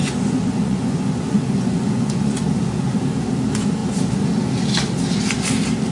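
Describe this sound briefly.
Paper sticker sheets and planner pages being handled as stickers are peeled and pressed on: scattered light paper rustles and small taps over a steady low hum.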